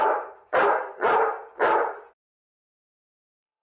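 A dog barking four times in quick succession, about two barks a second, then stopping.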